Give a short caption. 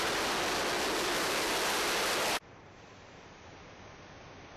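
Loud steady rush of wind and road noise inside a coach cab at motorway speed.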